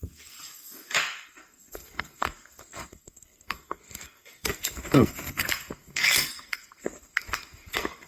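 Light clicks and taps of steel tweezers handling small brass lock pins and springs in a plastic pin tray, followed midway by louder knocks and rubbing as the camera is picked up and moved close.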